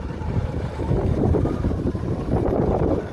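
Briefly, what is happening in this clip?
Mercedes-Benz W211 E220 CDI stretched limousine driving slowly past.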